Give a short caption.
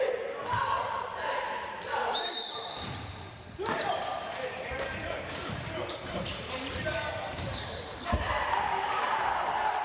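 Basketball being dribbled on a hardwood gym floor during play, with repeated short bounces among players' and spectators' voices echoing in a large gym.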